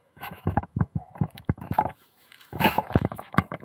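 Close-up handling noise: fingers tapping, knocking and rubbing on the camera and the RC car's plastic parts. It comes as an irregular run of sharp clicks and taps with short gaps between them.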